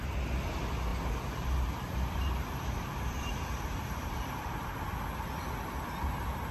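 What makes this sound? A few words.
train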